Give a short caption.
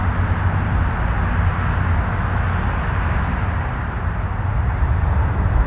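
Boeing 737 twin jet engines running at taxi power.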